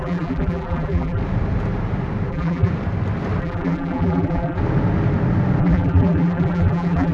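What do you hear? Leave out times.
Steady noise inside a vehicle driving on a rain-soaked road: the engine running and tyres on wet tarmac, with rain on the vehicle.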